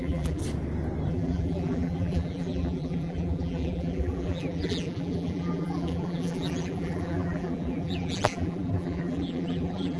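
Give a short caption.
Birds chirping over quiet outdoor ambience.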